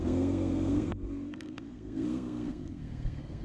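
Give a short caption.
Dirt bike engine under way on a trail, the throttle opening and closing repeatedly so the engine note rises and falls, easing off briefly a few times before pulling again.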